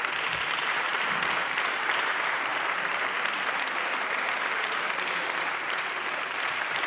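Steady applause from a chamber full of seated members of parliament clapping their hands.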